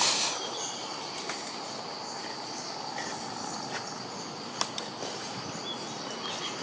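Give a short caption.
Outdoor ambience of insects droning steadily at a high pitch, with scattered short chirps.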